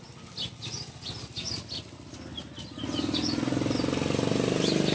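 Birds chirp faintly for the first few seconds. About three seconds in, a nearby engine comes in and runs as a steady drone with a fast, even pulse, the kind of sound a small motorcycle engine makes.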